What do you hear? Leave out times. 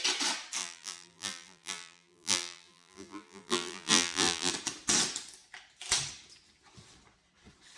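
Cardboard boxes and plastic packaging being handled and packed.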